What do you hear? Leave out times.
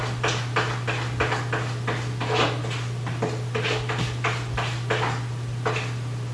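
A Persian cat digging in cat litter inside a plastic covered dome litter box.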